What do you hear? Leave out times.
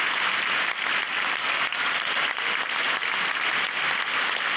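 Large audience applauding.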